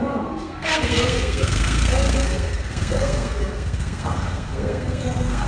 Soundscapes > Urban
Guesthouse Street Ambience, Sawatdee, Bangkok, Thailand (Feb 23, 2019)
Ambient recording near Sawatdee Guesthouse in Bangkok, Thailand, on February 23, 2019. Includes local street sounds, conversations, and passing traffic.
ambience, Bangkok, conversations, field, guesthouse, recording, Sawatdee, street, Thailand, traffic, urban